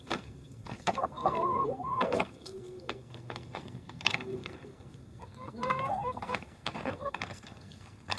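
Hens clucking and calling in two bouts while they feed, with sharp little taps throughout as their beaks peck food from a foil pie tin.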